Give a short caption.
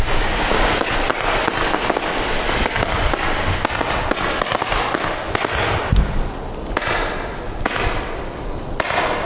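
Small consumer firework batteries (cakes) firing.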